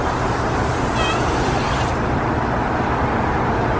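Steady outdoor background hiss over a low hum; the higher part of the hiss dies away about two seconds in. A short, high chirp is heard about a second in.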